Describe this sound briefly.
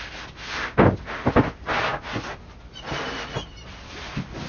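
Sheets of plywood being handled and stacked: irregular thuds and scraping as boards are slid and set down on a pile, with footsteps.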